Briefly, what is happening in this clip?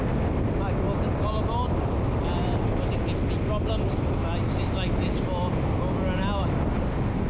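Wind rushing over the microphone of a moving motorbike, a steady low rumble, with a man talking over it throughout.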